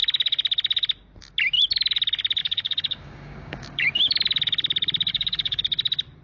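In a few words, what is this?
canary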